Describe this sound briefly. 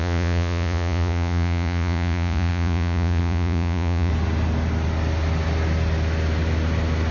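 Cessna 172's piston engine and propeller running steadily in flight, heard inside the cabin as a continuous deep drone with a low hum and a few steady overtones.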